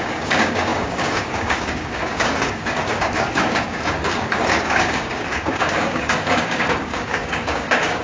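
Doves cooing over a dense, continuous crackle of many small clicks.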